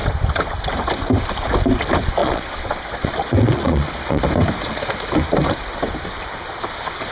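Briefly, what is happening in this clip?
Canoe moving downriver: water splashing and lapping against the hull under steady wind rumble on the microphone.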